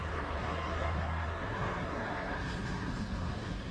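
Four-wheel drive vehicle driving, with a steady engine rumble and road noise.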